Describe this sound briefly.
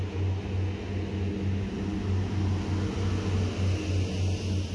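Transport for Wales Class 175 diesel multiple unit coming along the platform, its underfloor diesel engines running with a deep throb.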